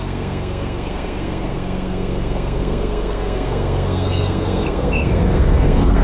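Sound-designed sea and wind ambience: a steady rush of waves and wind over a low sustained drone, with a few faint high chirps, swelling louder near the end.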